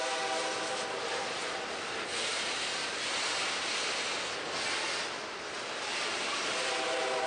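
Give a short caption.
A double-stack intermodal freight train rolling past, its steel wheels on the rails making a steady rumble and clatter.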